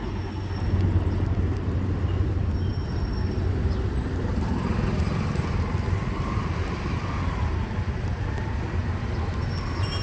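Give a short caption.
Steady street traffic noise.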